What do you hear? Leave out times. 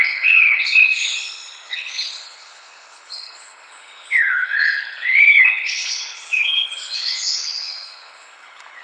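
Forest birds singing.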